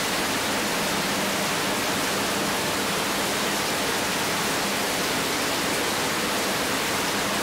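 Steady, loud rushing of water running through the hatchery's rearing troughs, with a low steady hum underneath.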